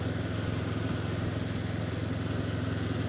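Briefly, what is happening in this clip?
Honda CB500X motorcycle's parallel-twin engine running steadily on the move.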